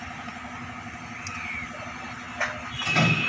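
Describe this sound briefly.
Steady engine-like hum of machinery.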